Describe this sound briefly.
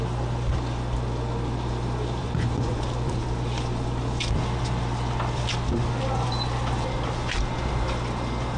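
Commercial bakery kitchen work: a steady low machine hum under scattered clicks, knocks and clatters of utensils and metal baking pans being handled.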